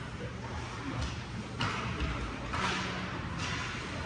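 Ice hockey skate blades scraping the rink ice in a run of short hissing scrapes, the sharpest about two and three seconds in.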